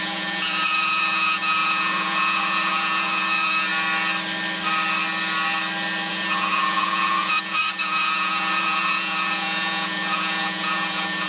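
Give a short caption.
Wood lathe running with a steady motor hum while a wide flat chisel cuts an oak spoon handle, making a rough scraping hiss that comes and goes as the tool is worked along the spinning wood.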